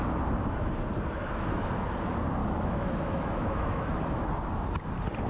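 Steady road traffic and wind rushing over the microphone of a moving bicycle, with cars passing in the adjacent lanes. A single short knock comes near the end.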